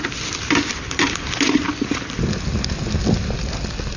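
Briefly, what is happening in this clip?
Wood fire crackling in a mop-bucket stove.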